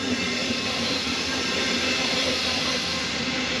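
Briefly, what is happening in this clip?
Double-deck regional push-pull train passing close at speed.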